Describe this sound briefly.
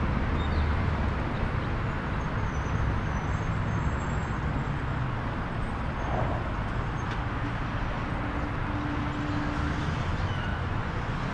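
Steady rumble of road traffic, with a few faint bird chirps now and then.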